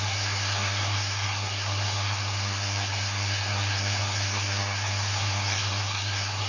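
A steady low hum with an even hiss over it, unchanging throughout.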